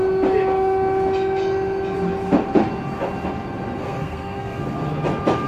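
Odakyu 3000 series electric train, with fully enclosed traction motors and a Mitsubishi IGBT inverter, running along the line. A steady whine fades about two and a half seconds in, and rail-joint clicks come through irregularly.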